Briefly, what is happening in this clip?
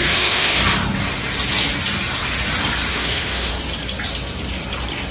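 Handheld shower head spraying a steady stream of water over a dog's coat in a shower stall.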